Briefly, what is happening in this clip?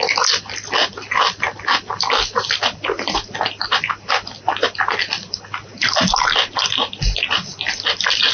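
Close-miked eating: crisp crunches and chewing, in dense runs with a couple of brief pauses, as raw green vegetable stems and handfuls of curry and rice are bitten and chewed.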